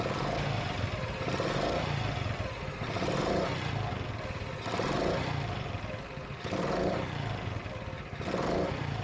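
Honda Chaly's small four-stroke single engine revved in about six short blips from idle, with loud intake noise through an aftermarket pod air filter. Under the revs runs a light clattering ('kata-kata') that the owner is tracing, first suspected in the cam chain or cylinder head and now maybe deeper in the engine.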